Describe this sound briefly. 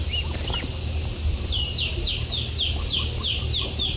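Steady high-pitched insect drone.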